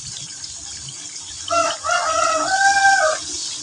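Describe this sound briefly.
Peeled peanuts deep-frying in hot oil in a wok, sizzling and bubbling steadily, a sign they still hold moisture and are not yet crisp.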